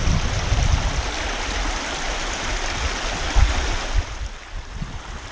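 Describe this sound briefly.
A shallow mountain stream rushing over stones and gravel, a steady wash of water noise with irregular low rumbles beneath.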